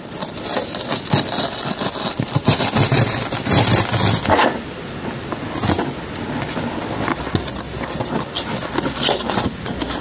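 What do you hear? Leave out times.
Hands handling and opening a GoPro HERO12 Black's retail box: scraping, rustling and tearing as the seal is removed and the box is opened, in irregular bursts.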